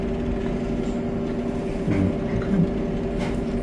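Steady low hum of room equipment holding a few even tones, with a couple of faint murmurs and a soft click.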